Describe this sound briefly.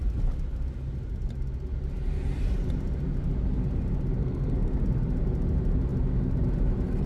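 Car engine and road noise heard from inside a moving car.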